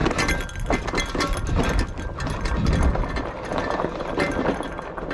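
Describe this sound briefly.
Yukon 750 e-bike riding over a rough trail: a dense, steady rattling and crunching of the tyres and frame over the ground.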